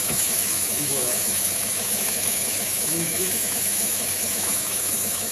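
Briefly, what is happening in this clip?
Fish fillets frying in hot fat in a pan, a steady sizzle.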